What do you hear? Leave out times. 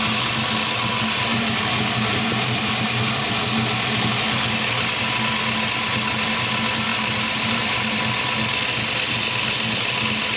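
Engine idling steadily while its ignition timing is being set with a timing light; the timing is still not right at this setting, which the owner thinks was better at the previous one.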